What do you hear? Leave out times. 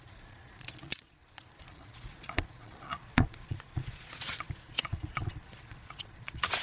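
Footsteps and rustling through damp leaf litter.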